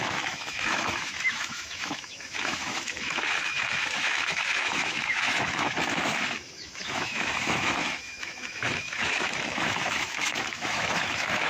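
Woven sack rustling faintly as it is lifted and handled, with a few faint, thin high calls from the wild boar piglets inside.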